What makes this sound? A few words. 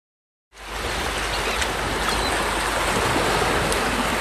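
water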